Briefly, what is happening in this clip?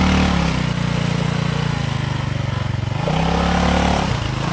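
Off-road go-kart's engine revving up and falling back again and again as it is driven.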